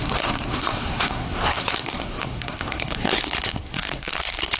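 Foil blind-bag packet crinkling and crackling in irregular bursts as it is handled and pulled at to open it.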